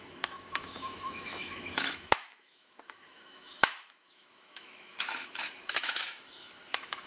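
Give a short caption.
Thin metal guide rods of a Lansky sharpening kit being handled and pressed into the plastic clips of its case lid, giving a series of sharp clicks and small rattles. Under it runs a steady high-pitched insect-like chirping.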